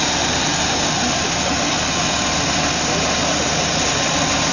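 Steady jet whine and rumble from a parked Airbus A380: a high, thin tone over a low rumble that does not change.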